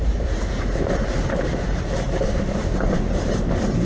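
Rustling of a heavy winter coat being pulled on and handled, with a few short knocks.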